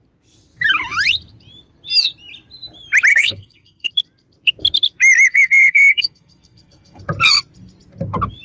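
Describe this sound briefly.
Oriental magpie-robin singing: a loud, varied string of short whistled and scratchy phrases, some sweeping up or down in pitch, broken by brief pauses.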